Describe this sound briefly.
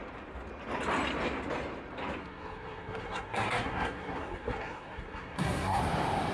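Freight train cars rolling past with wheels clattering over the rail joints, broken by repeated loud bangs and clunks at irregular intervals as the couplers' slack runs in and out between the cars.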